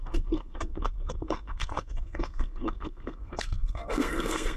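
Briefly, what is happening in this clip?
Close-miked chewing of crunchy food, a dense run of short crisp crackles from the mouth, with a few longer, louder bursts of noise.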